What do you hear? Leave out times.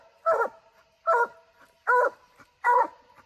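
Coonhound barking treed at the base of a tree, the steady bark that tells hunters she is holding game up the tree.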